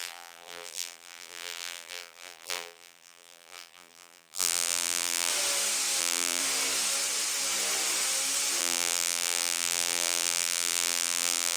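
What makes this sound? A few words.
air sander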